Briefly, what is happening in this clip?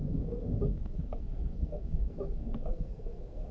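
Underwater ambience: a muffled, uneven low rumble of moving water, with scattered faint clicks.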